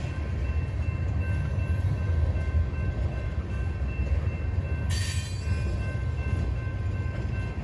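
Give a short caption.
Freight train of tank cars rolling past: a steady low rumble of steel wheels on rail.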